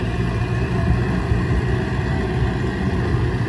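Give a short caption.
Farm tractor's diesel engine running steadily under load while pulling a disc harrow through the soil.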